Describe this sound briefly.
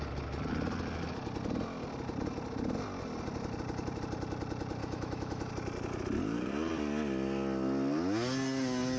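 Dirt bike engine revving hard and accelerating, its pitch climbing and dropping again and again as the throttle is worked and gears change.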